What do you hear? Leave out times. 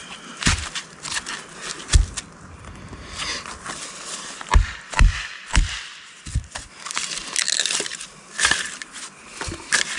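Batoning firewood: a wooden baton striking the spine of a knife driven into a log round, sharp knocks in runs of several blows with short pauses between. In places the wood cracks and tears as the round splits.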